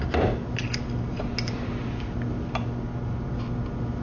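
Handling of a BYK-Gardner multi-blade cross-cut adhesion tester on a coated sample in a metal holder, just after the cut: one sharp click about a third of a second in, then a few faint ticks.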